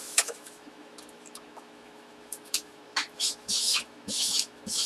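A cardboard box is shifted at the start. Later comes a run of about five short scratchy strokes: a felt-tip marker writing on the cardboard box.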